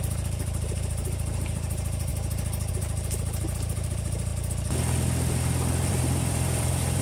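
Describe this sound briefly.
Carbureted motorcycle engine running while riding, heard through a phone mounted on the handlebars.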